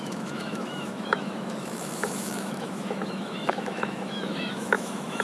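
Light water sounds on calm sea: scattered small plinks and sharp ticks of water against a paddleboard, over a steady low hum.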